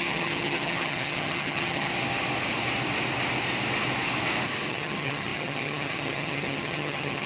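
CC 201 diesel-electric locomotive (GE U20C type) idling steadily with the train at a standstill, a low, even engine hum.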